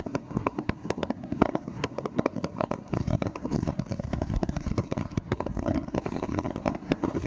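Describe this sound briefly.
Fireworks finale fired at close range.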